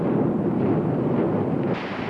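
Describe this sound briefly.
A ship's bow breaking through first-year sea ice: a loud, dense rushing noise of ice breaking and grinding along the hull, with wind on the microphone.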